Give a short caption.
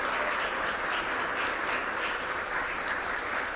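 An audience applauding.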